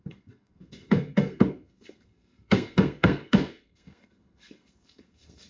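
Wooden knocks and thunks as a slatted wooden side frame is pushed down by hand onto the long domino tenons of the coffee table's aprons, seating the glued joints. A few knocks come about a second in, then a quick run of about five near the middle, then fainter taps.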